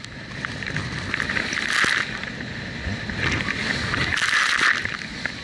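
Small open boat running through rough sea: hull slapping on the waves, with surges of hissing spray and wind buffeting the microphone about every second or two.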